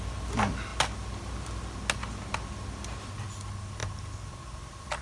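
Small sharp clicks and taps of a screwdriver and fingers on the plastic underside of a Dell Inspiron N5010 laptop, while a hidden screw is worked at: about five separate ticks spread over a few seconds.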